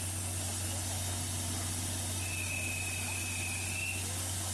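Steam locomotive C11 207 standing with steam up: a steady hiss and a constant low hum. A thin high tone sounds for about two seconds around the middle.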